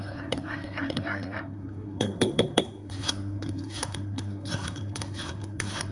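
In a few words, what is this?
vegetable peeler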